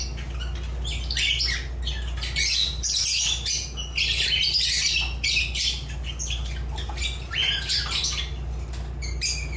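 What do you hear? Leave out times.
Fischer's lovebirds calling: shrill, high-pitched chirps and squawks in quick clusters, coming and going throughout, over a steady low hum.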